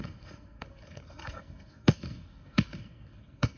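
Basketball bouncing on a red rubberized outdoor court: three sharp bounces about three quarters of a second apart in the second half, after fainter footsteps and scuffs.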